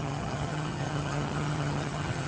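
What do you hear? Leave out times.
Hyundai HL740-7 wheel loader's diesel engine running steadily.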